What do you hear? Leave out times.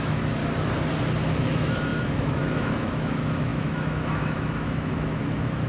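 Heavy construction machinery running, a steady low engine hum.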